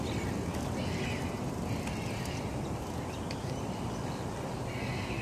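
Steady low outdoor background rumble with no distinct event standing out.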